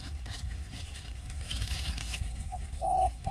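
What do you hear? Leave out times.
A dove cooing.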